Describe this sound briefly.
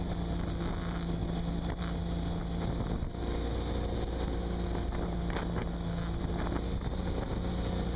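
Tow boat's engine running steadily at skiing speed.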